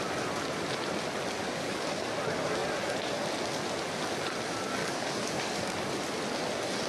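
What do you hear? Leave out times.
Wildfire burning through conifer forest: a steady crackling hiss with scattered sharper pops.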